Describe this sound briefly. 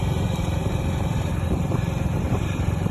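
Classic motorcycle engine running steadily under way, heard from the rider's seat.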